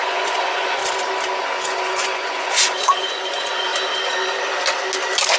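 Steady room hum with a few light clicks and taps from chopsticks setting prawn pieces on a salad and a dressing bottle being handled and poured, a small cluster of them about five seconds in.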